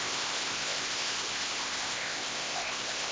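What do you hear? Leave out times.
Waterfall pouring down tiered limestone rock: a steady, even rush of falling and splashing water.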